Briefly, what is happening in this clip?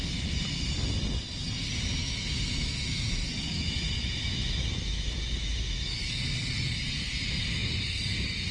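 Wind rushing over the microphone as the rider speeds down a zip line, with the trolley's pulleys running along the steel cable in a steady high whine.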